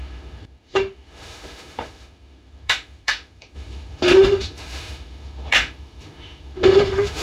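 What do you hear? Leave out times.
A dozen or so sharp clicks and knocks at irregular intervals, some with a short dull thud, and quiet gaps between them.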